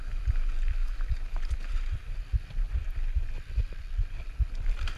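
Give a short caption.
Mountain bike descending a rough dirt and rock singletrack: a steady low rumble of tyres and wind on the microphone, with frequent clicks and rattles from the bike over bumps.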